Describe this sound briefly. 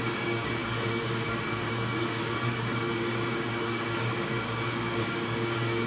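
A steady mechanical hum with several held tones, the sound of a running fan or motor.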